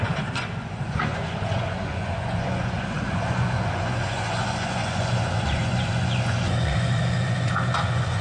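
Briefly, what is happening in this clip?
Diesel engines of a Sonalika DI 50 tractor and a working excavator running steadily.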